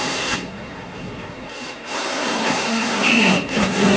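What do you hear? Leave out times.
Ryobi cordless drill boring a pilot hole through the thin sheet-metal outer wall of a chest freezer, the motor running and the bit cutting in several bursts with short stops between.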